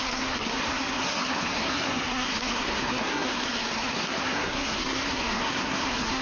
Skwer 1 Dywizji Pancernej WP, Warszawa, Pologne - Multimedialne Park Fontann (a)
Multimedialne Park Fontann (a), Warszawa
Warsaw, Poland, 17 August 2013, ~12:00